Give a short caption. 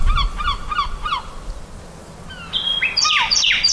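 Mixed birdsong.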